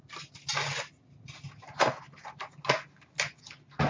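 A cardboard hockey-card hobby box and its foil packs being handled: irregular rustling and crinkling, with a few sharp clicks.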